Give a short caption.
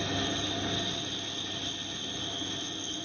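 Pégas fine-cut band saw running and cutting through a thick block of wood, with a dust-extraction vacuum running alongside as a steady whine. The cutting noise dips briefly a few times as the workpiece is turned.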